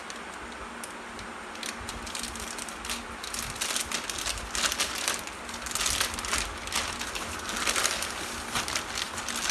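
A plastic parcel packet being opened and handled: irregular crinkling and rustling with scattered crackles, picking up about two seconds in.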